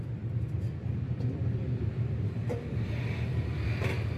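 Car engine idling with a steady low rumble, with a few light metal clicks and scrapes as a chrome exhaust tip is worked on the tailpipe and pulled off.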